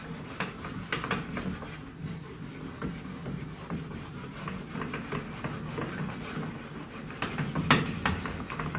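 Cloth rubbing back and forth on the plastic front panel of an LG washing machine, a dry scrubbing sound made of many short strokes, with one louder stroke about 7.5 seconds in. The cloth is soaked in dimexide, which eats away the yellowed top layer of the plastic as it is rubbed.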